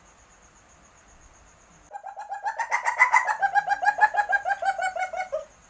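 Civet's mating call: a rapid chattering series of about eight pulsed notes a second, starting about one and a half seconds in and lasting some three and a half seconds. Its pitch rises a little, then eases down toward the end. The uploader labels it the call of a civet in heat.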